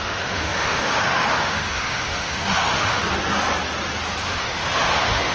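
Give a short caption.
Floor-cleaning extraction wand with a squeegee head pulling rinse water off wet tile under strong vacuum suction: a steady rushing hiss that swells and dips with each pass of the wand, with a few sharp clicks along the way.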